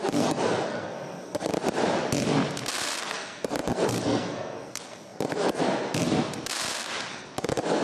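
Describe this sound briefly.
Lesli 'Fallas With A Bite' compound firework cake (CAT F2, about 1.1 kg of powder) firing its shots.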